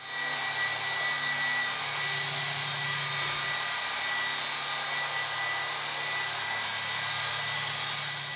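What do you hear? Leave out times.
Rupes LHR15 random orbital polisher running steadily on car paint with a finishing polish on a micro-cut pad: a motor hum under a steady high whine.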